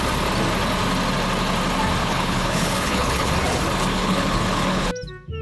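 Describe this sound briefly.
Automated side-loader garbage truck running steadily, its engine and hydraulics working as the mechanical arm lifts a wheelie bin up to tip it into the hopper.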